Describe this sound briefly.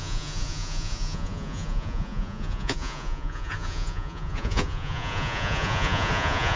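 Semi-truck tractor's diesel engine idling steadily.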